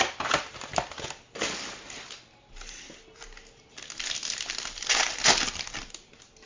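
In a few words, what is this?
foil wrapper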